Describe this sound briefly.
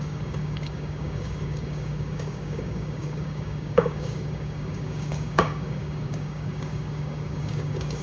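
A steady low hum with a few soft knocks and clinks as a stainless steel mixing bowl is tipped and handled over foil baking pans while thick cake batter is poured out.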